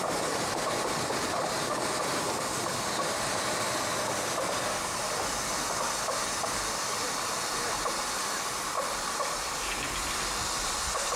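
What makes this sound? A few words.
steam locomotive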